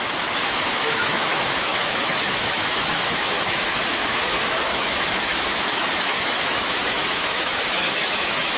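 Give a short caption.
Steady rushing of running water.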